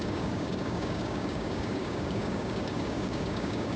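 Bizon Z056 combine harvester running steadily, its six-cylinder diesel engine and threshing gear making a dense, even noise with light rattling above it.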